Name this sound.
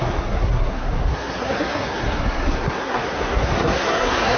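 waves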